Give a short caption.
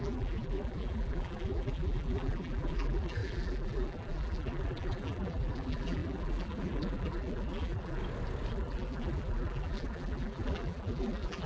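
Steady wind rumble on a bike-mounted GoPro microphone while cycling along a road.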